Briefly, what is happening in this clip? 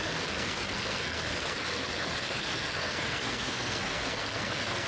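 Small rocky stream running in shallow rapids over and around stones, a steady rushing burble.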